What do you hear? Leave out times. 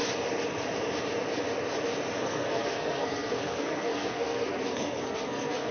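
Bristle brush cap of an aerosol foam upholstery cleaner scrubbing foam into a fabric car seat: rapid back-and-forth rubbing strokes in several runs, over a steady low hum.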